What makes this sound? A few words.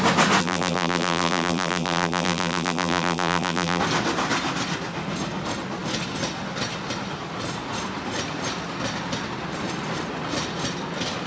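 steam train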